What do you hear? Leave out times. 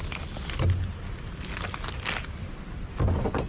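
Plastic zipper bag crinkling and rustling in bursts as it is handled and the boiled omelet is shaken out of it.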